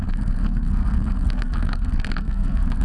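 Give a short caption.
Steady wind buffeting and road rumble on the microphone of a camera mounted on a road bike riding at speed, with a few sharp clicks and rattles scattered through it.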